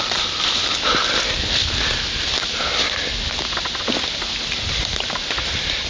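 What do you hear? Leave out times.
Footsteps through dry leaf litter on a forest floor: a steady rustle with scattered small snaps and clicks.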